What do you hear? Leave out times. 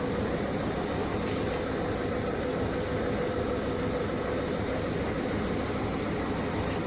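Single-cylinder oil engine converted to an air compressor, belt-driven by an electric motor, running steadily.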